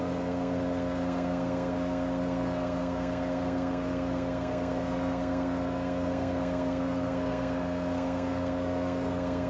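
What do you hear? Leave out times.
Hecht 6642 petrol wood chipper-shredder running steadily at speed.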